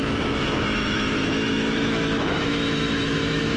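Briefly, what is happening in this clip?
Can-Am Renegade XMR 1000 ATV's V-twin engine running under way.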